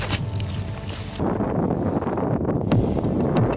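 Wind buffeting the camera microphone, getting louder about a second in, over the crunch of boots stepping in snow.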